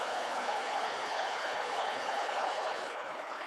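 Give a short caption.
Electric motors and gearing of radio-controlled model construction trucks running steadily with a continuous noisy drone.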